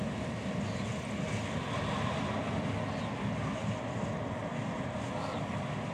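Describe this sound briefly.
EMD GP38-2 diesel-electric locomotive running steadily under load as it shoves a short string of freight cars through the yard, its two-stroke V16 engine drone mixed with rolling wheel noise.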